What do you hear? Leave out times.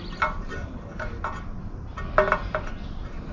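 A few irregular, sharp metallic clinks of a wrench against nuts, bolts and brackets while the radiator mounting hardware is tightened.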